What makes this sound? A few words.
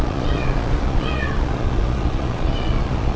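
kitten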